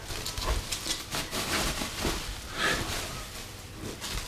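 Bubble wrap and plastic packing rustling and crinkling in irregular bursts as hands rummage through a packed cardboard box.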